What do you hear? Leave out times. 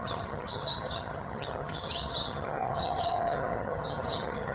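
Small birds chirping in a stream of short, high calls, busiest in a couple of bursts, over an even background hush of open country. Now and then a lower, downward-gliding call sounds from farther off.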